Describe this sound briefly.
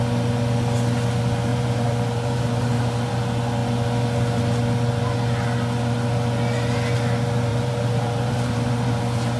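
Steady low kitchen hum with an even hiss underneath, over a tomato sauce simmering in a cast iron skillet. A few soft rustles and light ticks come from chopped napa cabbage being piled into the pan.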